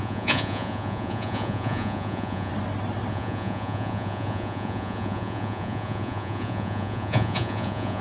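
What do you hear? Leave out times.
A metal spatula knocking and scraping against a wok a few times as stir-fried greens are served out.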